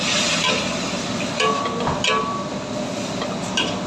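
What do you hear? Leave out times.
Metal spatula clanking and scraping against a pan in sharp, irregular strikes over the steady sizzle of a stir-fry cooking.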